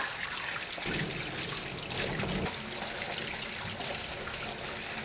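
Tap water running into a stainless steel sink as white plastic containers are rinsed under it, the water trickling and splashing off them steadily.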